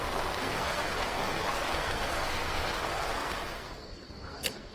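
River water flowing, a steady rushing hiss that drops much quieter about four seconds in. There is one sharp click shortly after.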